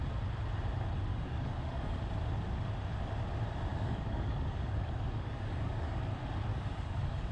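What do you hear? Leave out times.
Honda 400X motorcycle on the move at a steady pace: its parallel-twin engine running under a heavy rush of wind noise, with no gear changes or revving.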